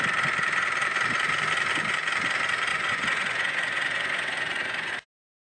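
Mitsubishi Pajero Sport's 2.4-litre DI-D four-cylinder turbodiesel running steadily with diesel clatter, heard close up in the open engine bay. The sound cuts off suddenly about five seconds in.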